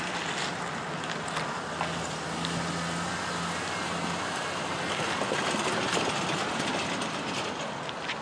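Pickup truck driving past on the road: engine and tyre noise that builds to a peak about halfway through, then fades.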